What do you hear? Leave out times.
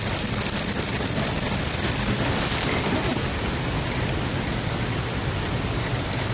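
Copper wire of a homopolar motor spinning on an AA battery stacked on neodymium magnets, its loose sliding contacts rattling and crackling rapidly.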